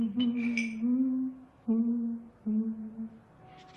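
A man humming a tune in short, held notes, stopping about three and a half seconds in. A brief hiss sounds about half a second in.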